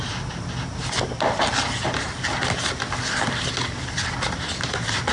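Paper pages of a sticker book being leafed through: a string of soft, irregular rustles and flicks.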